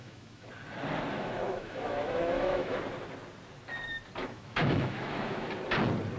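Motor vehicle engine running up and revving with a rough, wavering note, then a brief high beep about three and a half seconds in, followed by three sharp, loud bangs about a second apart.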